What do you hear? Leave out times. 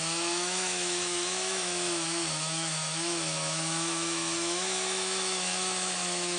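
Stihl two-stroke chainsaw cutting through a fallen tree limb at full throttle, its pitch wavering under load.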